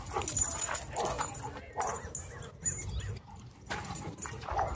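Dogs playing close to the microphone, giving short whines and yips among uneven scuffling and clattering sounds.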